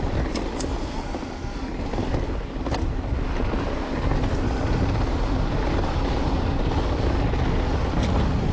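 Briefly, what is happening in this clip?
Santa Cruz Bronson C mountain bike descending a dirt trail: a continuous rumble of tyres and drivetrain rattle under heavy wind buffeting on the microphone, with a few sharp clicks from the bike over rough ground.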